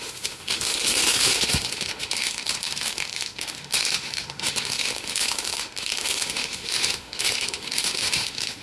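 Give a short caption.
Clear plastic packaging bag crinkling and crackling as a tablet case is handled and slid out of it.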